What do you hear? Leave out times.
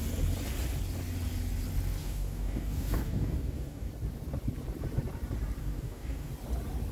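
Wind buffeting the microphone: a steady, gusting low rumble.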